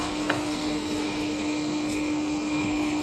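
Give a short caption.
Vacuum cleaner motor running steadily, a constant even hum, with a few faint knocks of things being handled.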